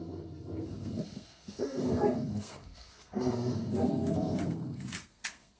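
A dog vocalizing in long, low howl-like calls, several in a row with short breaks between them.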